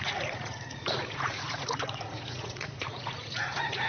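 Bare feet wading through shallow seawater: light, irregular small splashes and trickles.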